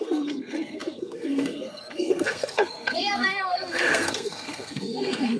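Many domestic pigeons cooing together, a continuous low, wavering murmur, with a sharp click about halfway through.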